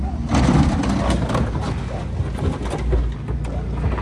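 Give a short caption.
Motor vehicle engine running steadily at idle.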